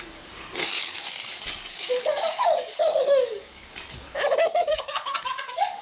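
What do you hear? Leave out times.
An eleven-month-old baby laughing in a fit of high-pitched, repeated bursts of laughter and giggles.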